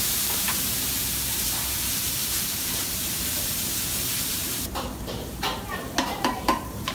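Water splashed onto a hot flat-top dosa griddle sizzling and hissing loudly as it flashes to steam, readying the griddle for the batter; the hiss cuts off about four and a half seconds in. After that come short clinks and scrapes of metal utensils and bowls.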